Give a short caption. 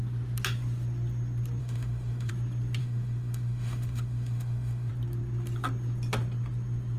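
Scattered small clicks and light knocks as a circuit board is handled and pressed onto its connector inside a dental scanner's metal chassis.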